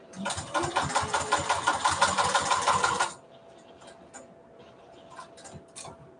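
Juki sewing machine stitching a seam at speed for about three seconds, a fast even run of needle strokes, then stopping. A few faint clicks follow.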